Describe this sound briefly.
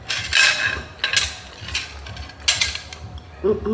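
Metal spoon and fork clinking and scraping against an emptied ceramic plate as it is lifted and handled: a string of sharp clatters.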